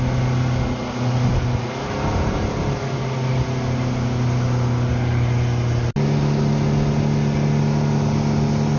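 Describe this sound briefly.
Motorboat engine running steadily under way.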